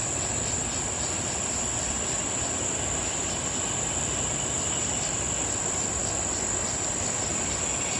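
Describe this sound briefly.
Insects trilling in a steady, high, unbroken tone.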